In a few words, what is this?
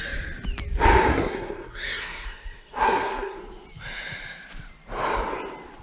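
breathing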